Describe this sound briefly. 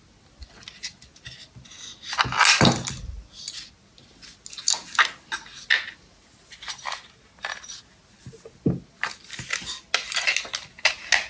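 Handling noises from a Kydex knife sheath with a ferro rod in its loop: scattered clicks, rubbing and plastic scrapes.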